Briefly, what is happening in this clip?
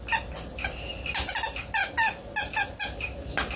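A puppy biting and chewing a plush squeaky toy, squeezing out many short squeaks in quick, irregular runs.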